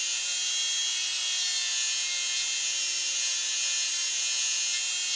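Small handheld rotary grinder running steadily with a high whine, grinding a flaw out of a cast clear-resin figure.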